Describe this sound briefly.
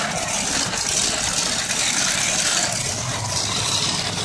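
Ramunition monster truck's engine running loudly and steadily as the truck moves slowly.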